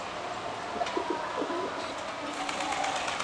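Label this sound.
bird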